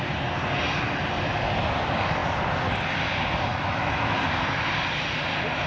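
Jet engines of an easyJet Airbus A320-family airliner running at taxi power, a steady rushing hiss that grows slightly louder about half a second in as the aircraft turns to face the listener.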